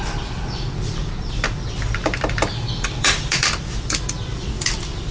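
Scattered sharp clicks and snaps as a CPU is set into a Gigabyte H61 motherboard's LGA1155 socket and the socket's metal load plate and retention lever are clamped shut. The loudest snaps come as a quick pair a little past the middle.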